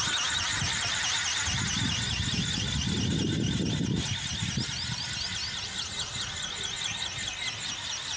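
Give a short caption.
High, wavering whine of an RC ornithopter's small electric drive as the flapping-wing bird drone circles overhead, swelling and fading as it passes.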